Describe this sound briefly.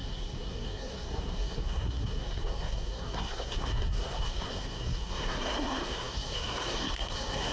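Wind rumbling on the microphone over shallow river water rushing and sloshing, with a few single sharp clicks.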